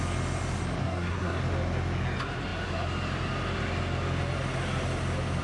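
Avant 528 compact loader's diesel engine running steadily at working speed with a low, even drone, driving the hydraulics of its backhoe attachment as it digs.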